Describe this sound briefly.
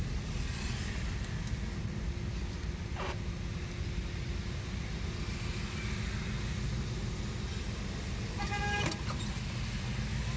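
Steady low rumble of a VW Kombi's engine and road noise, heard from inside the cab while driving in city traffic.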